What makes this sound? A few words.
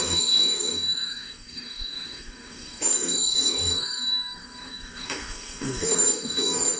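telephone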